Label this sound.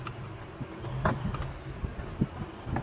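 workshop work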